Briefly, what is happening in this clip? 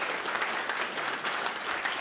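Audience applauding.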